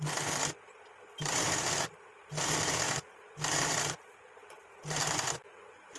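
Black domestic sewing machine stitching a seam, run in five short bursts of about half a second each with brief pauses between them.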